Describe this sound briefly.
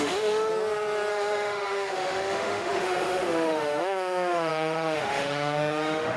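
Tuned two-stroke underbone race motorcycles revving hard, their engine pitch rising and falling again and again with throttle and gear changes.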